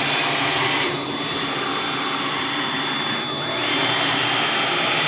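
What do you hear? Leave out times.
Mini CNC router with a 500 W spindle running at high speed: a steady machine whine from the spindle and the stepper-driven axes.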